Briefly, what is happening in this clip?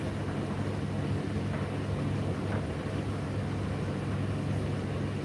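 Indesit IDC8T3 8 kg condenser tumble dryer running, a steady hum of the turning drum and fan with a low drone.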